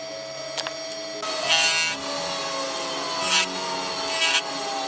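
A woodworking power tool running with a steady whine, cutting wood in three short bursts: the longest about one and a half seconds in, then two more in the second half.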